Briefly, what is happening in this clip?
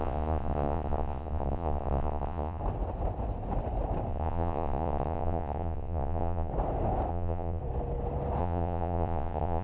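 Motorcycle engine under way with heavy wind rush.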